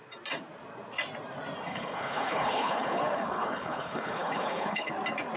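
A vehicle passing on the road: its tyre and engine noise swells to a peak midway and fades away. A few sharp clicks come near the start and near the end.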